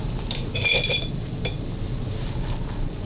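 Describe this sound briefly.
Metal cocktail shaker being handled and opened for straining.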